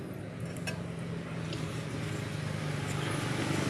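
A background engine running steadily, growing gradually louder, with a few faint light clicks.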